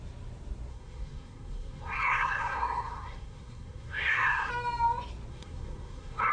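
Domestic cat crying at a closed door, three long drawn-out cries, each rising and then falling in pitch, the last one shorter. The cat is calling after its owner, who has just left.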